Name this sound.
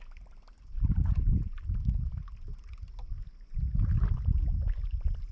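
wind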